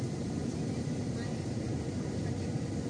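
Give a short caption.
Steady in-flight cabin noise of a Boeing 737-800, heard by the wing: its CFM56-7B turbofan engines and the rush of air past the fuselage blend into an even low rumble.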